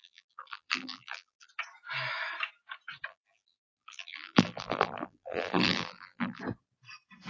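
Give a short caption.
Kitchen handling noises: scattered light clicks and taps.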